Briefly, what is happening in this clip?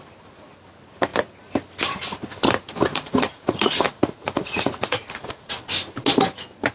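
Thin plastic bottles crackling and clicking in the hand as thick molasses is tipped and squeezed out of them into a plastic bucket, in irregular bursts.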